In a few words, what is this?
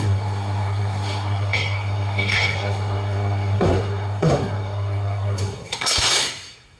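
tyre changer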